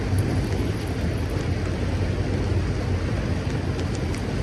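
Rooftop package AC unit running with a steady low hum, with an even rushing noise over it.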